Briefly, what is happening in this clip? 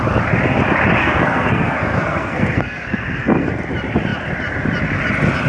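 Wind buffeting the microphone over open river water, mixed with the rushing wash of water behind a departing ferry.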